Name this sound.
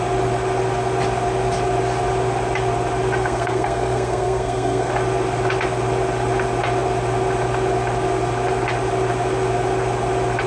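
hand tool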